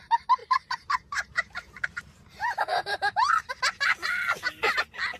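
A young child laughing hard: a quick run of short high-pitched giggles, then longer squeals of laughter that rise and fall.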